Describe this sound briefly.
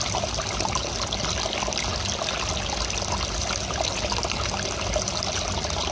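Water steadily splashing and trickling as it spills into a garden fish pond.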